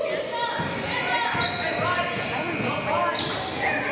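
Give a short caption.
A basketball bouncing on a hardwood gym floor amid many overlapping voices of players and spectators, all echoing in a large gym.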